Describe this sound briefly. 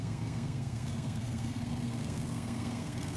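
Monster truck engine running loud with a steady low rumble.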